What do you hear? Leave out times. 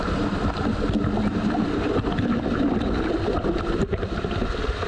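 Water rushing and splashing over a rock right at the microphone of a small spring-fed waterfall, loud and steady with a low rumble.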